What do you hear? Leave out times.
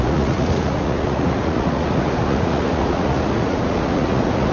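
Ocean surf surging and breaking against the boulders of a rock breakwall.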